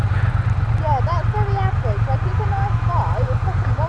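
Triumph Bonneville parallel-twin engines idling at a standstill, a steady, evenly pulsing low rumble.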